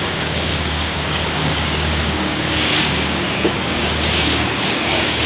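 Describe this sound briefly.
Steady high-pitched chirring of insects, with faint quick ticks in it, over a low steady hum.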